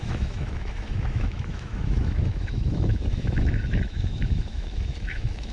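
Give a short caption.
Wind buffeting the microphone of a chest-mounted action camera as a Rocky Mountain electric mountain bike descends a rough gravel trail, with a steady low rumble and frequent rattles and clicks from the bike over the bumps.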